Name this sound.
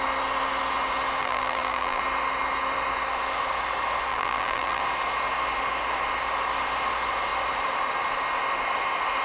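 heat gun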